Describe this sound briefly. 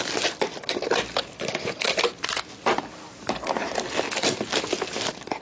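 Plastic wrap and foil trading-card packs being torn open and crumpled by hand: irregular crinkling and tearing crackles.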